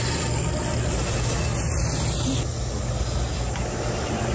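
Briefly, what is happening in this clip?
Crickets trilling steadily, a constant high tone, over a low background hum.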